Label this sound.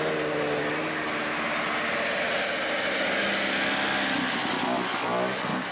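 snowmobile engine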